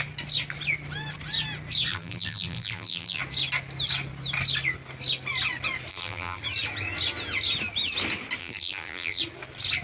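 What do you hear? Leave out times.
Many small birds chirping busily and without pause, with a faint low hum underneath in places.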